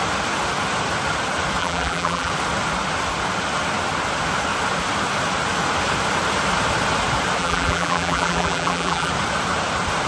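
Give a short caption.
Steady rain falling during a storm, an even unbroken hiss.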